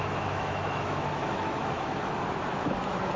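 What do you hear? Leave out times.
Passenger coaches rolling past close by, wheels running on the rails with a few light clicks, over the steady running of a French-built 7100-class diesel locomotive's engine.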